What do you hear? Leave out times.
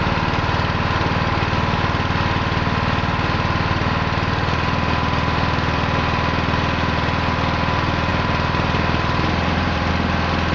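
Small gasoline engine running steadily on a test rig, driving a pulley that spins a Windtura 750 wind-turbine generator charging a battery bank. Its note changes in steps several times as the speed is raised, the generator turning from about 410 to over 500 RPM.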